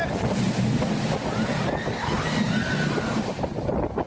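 Rush of wind across a phone microphone on a fast-moving roller coaster, loud and steady, with riders yelling over it.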